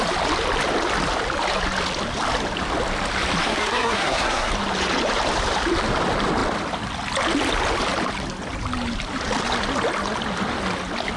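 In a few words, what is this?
sea waves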